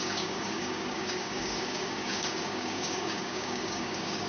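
Plastic stretch wrap crackling faintly as it is cut and peeled off a wrapped roll of meat, with a few light crinkles over a steady low room hum.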